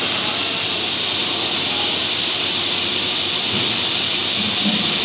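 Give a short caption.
Felder sliding-table panel saw running with a steady rushing hiss, as the edges of a wooden printing plate are trimmed square.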